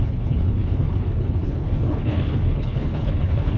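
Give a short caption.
Steady low rumble of tyre, road and engine noise inside the closed cabin of a BMW 335i with its N54 twin-turbo inline-six, cruising at about 65 mph.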